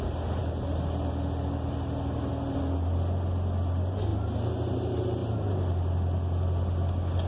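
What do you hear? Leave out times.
Inside a moving New Flyer XN40 city bus: its Cummins Westport L9N natural-gas engine and Allison automatic transmission drone low under road rumble, the pitch stepping up and down several times as the bus speeds up and slows.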